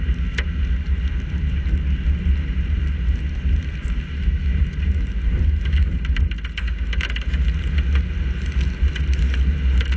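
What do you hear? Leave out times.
Steady low rumble of a car driving on wet streets, heard through a GoPro mounted on its hood, with frequent sharp ticks of raindrops striking the camera.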